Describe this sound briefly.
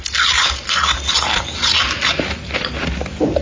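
Thick, feathery freezer frost crunching and scraping as a gloved hand scoops, squeezes and sifts it. The crisp crunches come in irregular bursts.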